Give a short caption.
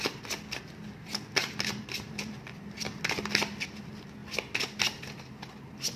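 A tarot deck shuffled by hand before a card is drawn: a run of irregular soft clicks and flicks as the cards slip against each other.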